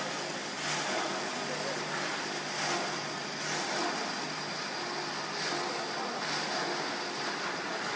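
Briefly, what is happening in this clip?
Vertical band saw for cutting tube bundles running.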